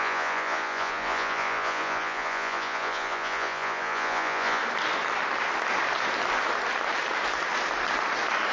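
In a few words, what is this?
applause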